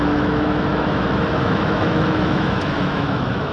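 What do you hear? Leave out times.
Tuned, turbocharged Porsche engine heard from inside the cabin at track speed, its pitch climbing under hard acceleration and dropping away under braking several times, with quick rev blips on the downshifts.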